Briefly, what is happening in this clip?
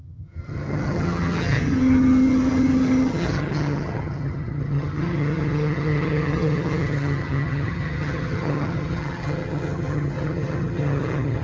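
A two-stroke snowmobile engine, heard close up, revving hard and pulling away, its pitch rising and falling as the throttle is worked.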